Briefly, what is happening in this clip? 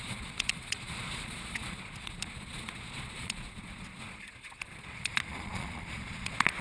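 Choppy hurricane-swell seawater sloshing and slapping against a waterproof action-camera housing held at the surface, with frequent sharp splash clicks over a steady wash of water and wind.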